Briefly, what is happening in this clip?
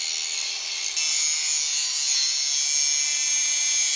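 Electric angle grinder with a diamond disc switched on, its motor whine rising as it spins up.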